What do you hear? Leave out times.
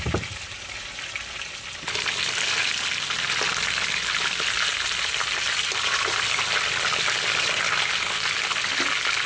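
Pieces of fish deep-frying in hot oil in a wok.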